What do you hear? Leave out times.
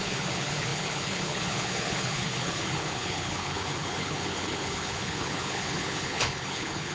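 Coin-operated rice polishing machine running steadily as it mills brown rice, a constant whir mixed with the hiss of freshly polished rice streaming into its stainless-steel hopper.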